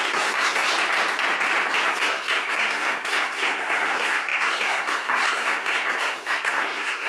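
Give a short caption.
Small audience applauding.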